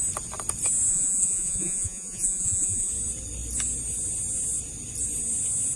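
Night insects buzzing in high-pitched trills about a second long, broken by short gaps, with a few faint clicks.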